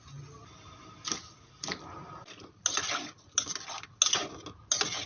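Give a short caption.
A metal spoon clinking and scraping against a stainless steel bowl while stirring thick pakoda batter, in an irregular run of sharp clinks.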